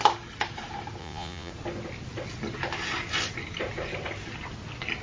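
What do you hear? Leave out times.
Wooden chopsticks clicking and scraping against an instant-noodle cup.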